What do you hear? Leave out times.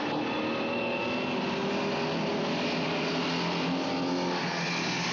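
Film chase sound of the Opel Commodore GS/E's engine revving hard through the gears, with tyre squeals on the bends.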